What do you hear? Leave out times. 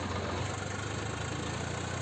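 Farm tractor's diesel engine running steadily under way, heard close up from the driver's seat.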